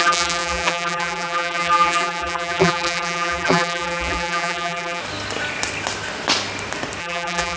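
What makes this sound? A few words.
insects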